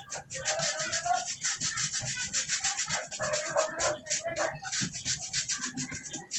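A paintbrush scrubbing latex paint onto a plywood cabinet panel in quick back-and-forth strokes, several a second, the bristles rasping on the wood.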